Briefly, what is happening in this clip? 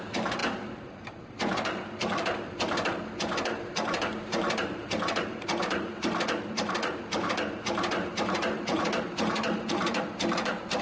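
Molex power crimping press cycling over and over.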